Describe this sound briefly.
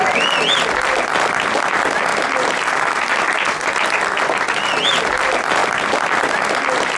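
A cinema audience applauding steadily, dense clapping from many people.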